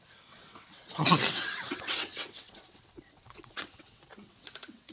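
Several men stifling laughter, muffled by hands and shirts held over their mouths: a loud burst about a second in, then quieter smothered laughs and small taps.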